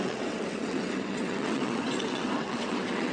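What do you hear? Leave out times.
Heavy diesel trucks running past on a highway: engine drone and tyre noise.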